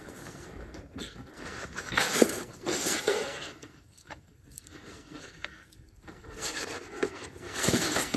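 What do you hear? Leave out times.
Dry leaves and grass rustling and crackling unevenly as a ginger tabby cat rolls and paws about on the ground, with scattered sharp clicks and scrapes.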